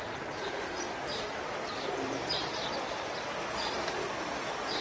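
Scattered short, high bird chirps over a steady outdoor background hum.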